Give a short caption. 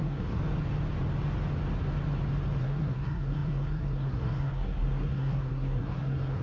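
Interior of a 2002 Skoda Octavia with its 1.8-litre turbocharged four-cylinder petrol engine droning steadily at high autobahn speed, under tyre and wind noise inside the cabin.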